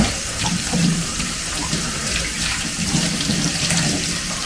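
Kitchen tap running steadily into a stainless steel sink as a plate is rinsed under the stream, with a few faint clinks of dishware.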